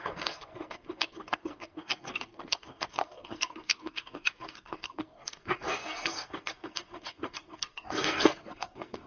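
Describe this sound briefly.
Close-miked eating sounds.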